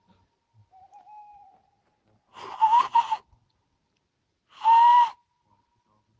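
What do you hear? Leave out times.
A person imitating an owl's hoot: four loud, breathy hoots, the third broken in two.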